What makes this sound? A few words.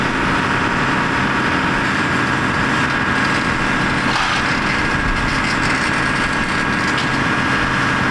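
tractor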